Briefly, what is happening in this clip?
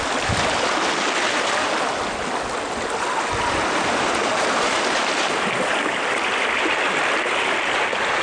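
Small sea waves washing onto the shore.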